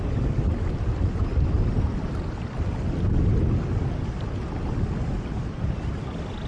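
Steady rain falling in a forest, with low rolling rumbles of thunder that swell about three seconds in and again near the end.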